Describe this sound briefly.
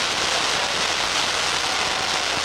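Ground firework fountains spraying sparks with a steady hiss.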